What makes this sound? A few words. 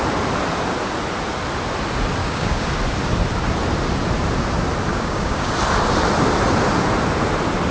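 waves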